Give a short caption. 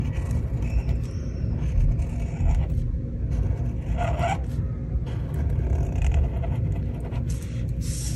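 Black felt-tip marker rubbing over paper in short, irregular strokes as outlines are drawn, over a low steady rumble.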